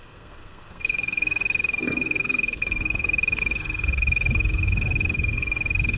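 A continuous high-pitched trill, the call of a small animal, getting much louder about half a second in. Low rustling and wind noise build up over the second half as the hunter crawls through dry grass.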